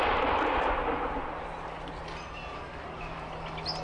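The rolling echo of a 105 mm L118 light gun's blank salute round, loud at first and dying away over about two seconds.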